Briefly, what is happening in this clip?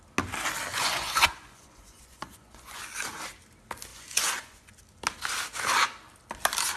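Metal taping knife scraping joint compound into a crack in a plaster wall and working it on a metal mud pan.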